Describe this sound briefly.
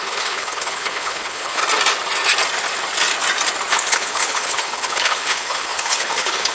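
Vintage tractor engine idling steadily with an even knocking beat.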